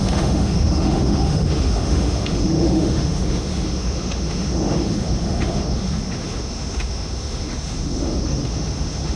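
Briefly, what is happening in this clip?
Steady high-pitched insect chorus over a low rumble, with faint footstep-like knocks.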